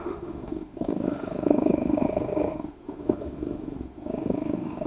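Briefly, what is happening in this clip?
Domestic cat purring close to the microphone.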